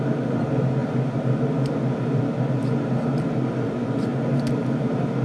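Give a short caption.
A steady low hum of background noise, like a fan or appliance running, with a few faint light clicks of small plastic toy pieces being handled.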